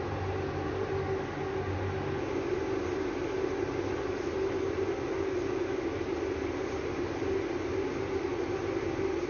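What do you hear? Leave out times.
Hose-fed paint spray gun spraying clear polyurethane varnish: a steady hiss of air and finish over a constant motor hum from the air supply.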